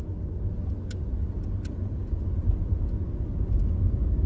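Steady low rumble of a Volkswagen car's engine and tyres on the road, heard from inside the cabin while it drives.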